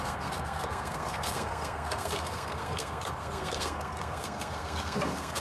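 Scissors snipping paper: a scatter of light, sharp snips and paper crinkles over a steady low background.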